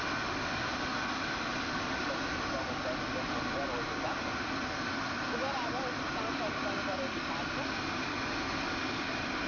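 Steady jet turbine noise from a parked Gulfstream G550, a continuous rush with several held whining tones. People talk faintly over it.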